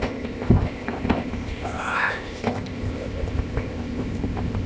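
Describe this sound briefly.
A steady low rumble runs under scattered knocks, clicks and rattles as the plastic trunk floor panel of the car is handled and lowered into place.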